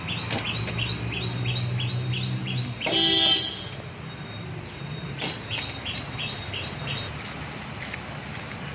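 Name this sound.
bird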